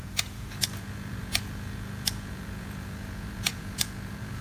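Steady low hum from a hot-air rework station's air pump running, with six scattered sharp ticks as metal tweezers and the soldering-iron tip touch the IC pins.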